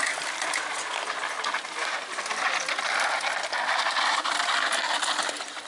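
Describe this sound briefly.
Mountain bike freewheel hubs buzzing with a rapid ratchet clicking as riders coast down a loose dirt descent, mixed with tyre noise on the dirt.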